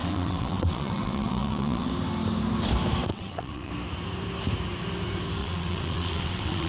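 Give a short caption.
Automatic tunnel car wash heard from inside the car: steady hum of the wash machinery with water and foam spraying as cloth curtain strips and brushes sweep over the car.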